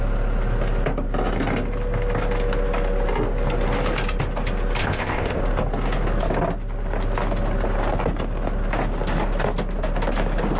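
Tracked excavator crawling slowly onto a wooden trailer deck: a steady engine hum under many sharp cracks and creaks as the steel tracks bear down on the timber planks. The machine is passing its cam-over point and settling onto the trailer.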